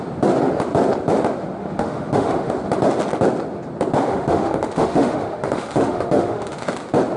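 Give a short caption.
Fireworks going off in a continuous barrage.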